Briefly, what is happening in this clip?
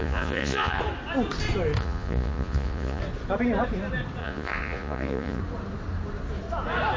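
Players shouting and calling to each other during a small-sided football game on artificial turf, with the thud of the ball being kicked.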